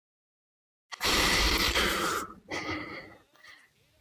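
A person's loud, breathy exhale close to the microphone, lasting about a second and peaking sharply near its end, followed by a shorter, softer second breath.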